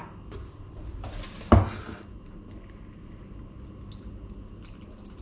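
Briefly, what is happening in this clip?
A metal utensil clinking and scraping against a small stainless steel bowl as avocado sauce is stirred and scooped.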